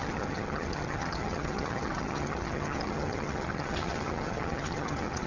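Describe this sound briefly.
Semiya kesari bubbling in a nonstick kadai: a steady crackle of small pops as the vermicelli cooks down in melted sugar syrup and thickens.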